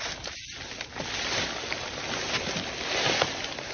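A large plastic sack of food rustling and scraping faintly as it is hauled up and shifted in the arms, over a steady background hiss.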